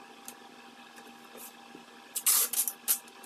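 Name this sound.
masking tape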